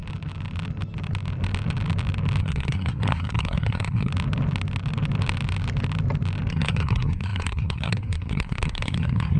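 Riding noise from a bicycle-mounted camera: steady low wind buffeting on the microphone and tyre rumble, with frequent sharp clicks and rattles as the bike rolls over cracked pavement.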